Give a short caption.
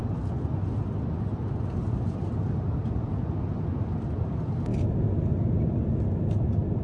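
Steady low rumble of an Airbus A350-900 cabin in cruise, the noise of the engines and the airflow, with a few faint clicks.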